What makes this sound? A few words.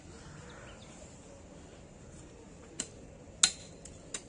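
clicks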